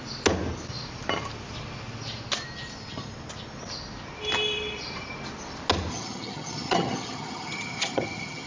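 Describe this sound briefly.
Cleaver chopping raw goose on a thick round wooden chopping block: a dozen or so sharp whacks at uneven intervals.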